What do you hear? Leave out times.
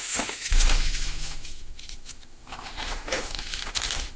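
A sheet of paper being folded and creased by hand into a paper airplane: soft crinkling and crackling as the folds are worked and pressed.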